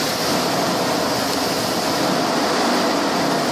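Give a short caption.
2000 Dodge Dakota's V8 engine, with about 197,700 miles on it, running steadily at idle just after starting, heard with the hood open.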